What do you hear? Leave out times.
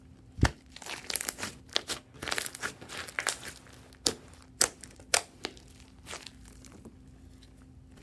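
Hands poking, kneading and stretching a large mass of glossy slime. It makes sharp sticky clicks and pops, and in several spells of working it, a dense crackling as trapped air bursts.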